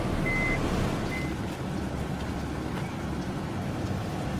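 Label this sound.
reversing alarm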